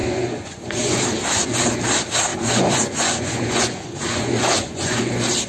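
A kitchen sponge scrubbing the quilted fabric of a mildew-stained mattress, in quick back-and-forth scraping strokes, about two or three a second, starting about half a second in.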